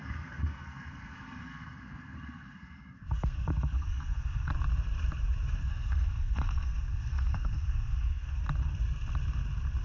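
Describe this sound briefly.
Honda Foreman ATV engine running as the quad wades through deep mud and water, with heavy low wind rumble on the microphone.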